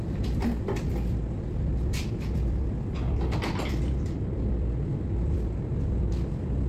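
Scattered clicks and light plastic knocks from hands working at the connection area under a Fronius solar inverter, with a small cluster of them about halfway through, over a steady low hum.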